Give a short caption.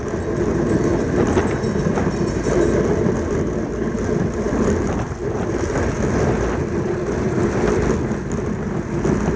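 Steady rushing wind and low rolling rumble from a track bicycle ridden at racing speed in a points race.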